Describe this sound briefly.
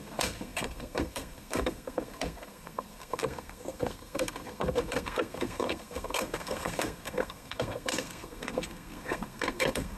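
Hard plastic clicking and tapping as a Mercedes-AMG C63's gloss-black side-mirror cap is worked and pressed onto the mirror housing to seat its clips. Many sharp clicks come irregularly, with short gaps between them.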